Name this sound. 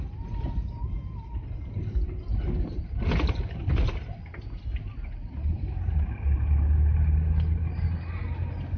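van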